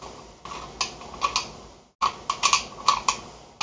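A screw being backed out of a homemade wooden pinhole camera: a series of small, irregular clicks and taps of metal and wood, with a brief break a little past halfway.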